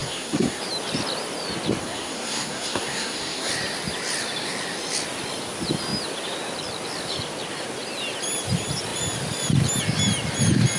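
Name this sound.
seabird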